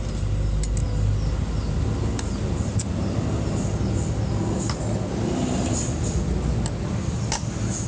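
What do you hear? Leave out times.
A bird chirping in quick, evenly repeated calls over a steady low hum.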